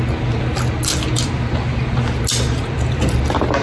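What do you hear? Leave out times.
Eating sounds at a table of king crab: scattered sharp clicks and crackles of crab shell being picked at and broken.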